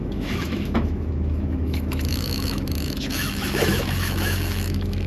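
Spinning reel being cranked as a hooked fish splashes at the surface about three and a half seconds in, over a steady low engine drone.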